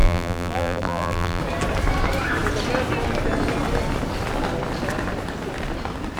Athens, Dionysiou Areopagitou street - kids chasing hackney cab
a bunch of excited kids rushing out of a side street to chase a hackney cab. (sony d50)
6 November, ~12:00